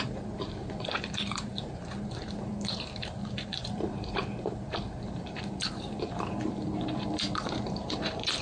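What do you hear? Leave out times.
Close-miked chewing and lip-smacking on sauce-glazed oxtail and rib meat, with sharp wet mouth clicks scattered irregularly throughout.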